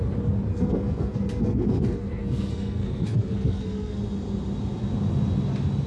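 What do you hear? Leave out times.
Running noise inside a Modertrans Moderus Gamma low-floor tram on the move.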